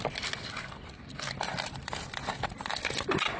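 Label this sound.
mussel shell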